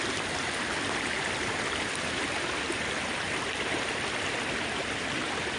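Steady rushing of a stream, an even wash of running water with no change in level.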